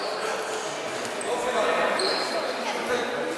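A basketball bouncing a few times on a wooden sports-hall floor, amid indistinct, echoing voices of players and spectators.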